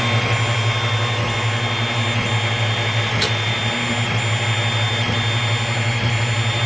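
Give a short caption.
TEVO Tornado 3D printer running a print.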